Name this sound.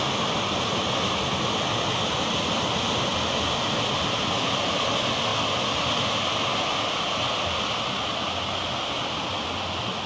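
ocean waves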